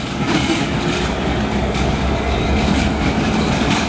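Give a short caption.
EMD SD75I diesel-electric locomotive working slowly past with freight cars.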